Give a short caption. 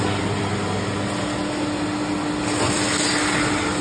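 Steady hum of a kitchen fan motor.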